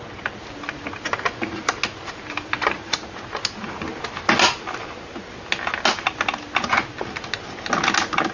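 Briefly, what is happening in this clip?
Scattered small clicks and taps from fingers handling a 1/24-scale die-cast model SUV, working its opening tailgate and doors.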